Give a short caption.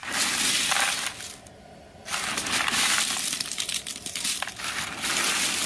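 Hard, dried unfried shrimp chips (prawn crackers) being stirred and rummaged by hand in a plastic tub, clattering and clinking against each other in bursts.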